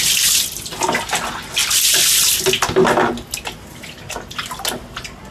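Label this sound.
pouring water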